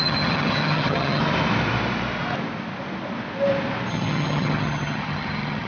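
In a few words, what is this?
road traffic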